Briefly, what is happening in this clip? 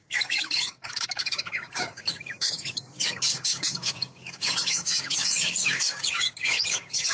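A flock of budgerigars chirping and chattering in quick, overlapping, high-pitched notes.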